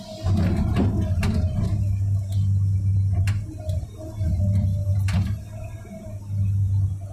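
Komatsu 290 excavator heard from inside its cab, the diesel engine and hydraulics working hard in three surges as the bucket digs into rocky ground, with sharp knocks of the bucket striking stones.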